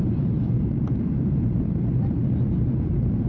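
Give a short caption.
Loud, steady rumble and roar of a Boeing 737's jet engines and rushing air, heard inside the passenger cabin on the approach to landing.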